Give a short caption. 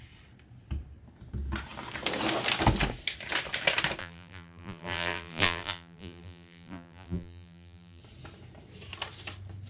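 Brown kraft wrapping paper being slit, torn and folded back off a parcel.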